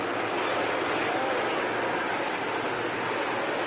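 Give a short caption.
Several sport modified dirt-track race cars' V8 engines running hard around a dirt oval. The engines blend into one loud, steady sound whose pitch shifts as cars pass close by.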